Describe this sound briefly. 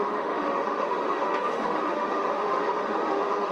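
Sound module of a radio-controlled T-34 model tank playing a steady diesel engine idle through its small onboard speaker, with no deep bass.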